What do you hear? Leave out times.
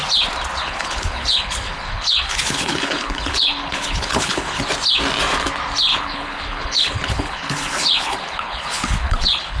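Paper and cardboard being handled: pages of a manual and leaflets rustling and a cardboard box being moved and opened on a wooden table.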